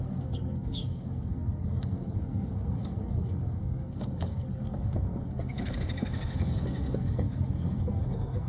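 Small birds chirping around seed feeders: a few short high chirps early, a faint high note repeating two or three times a second, and a buzzy trill about five and a half seconds in, over a steady low hum.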